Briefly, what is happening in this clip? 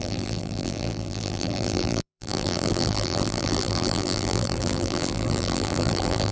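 Caterpillar 120-series motor grader working a gravel road: its diesel engine runs under load and the blade scrapes gravel and stones.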